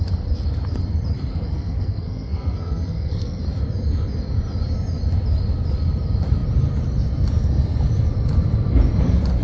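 Outdoor city street ambience: a steady low rumble of traffic, with a faint high chirp repeating a few times a second.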